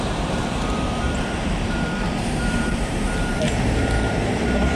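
A vehicle's reversing alarm beeping steadily at one high pitch, about three beeps every two seconds, over the low running of an engine that grows more distinct near the end.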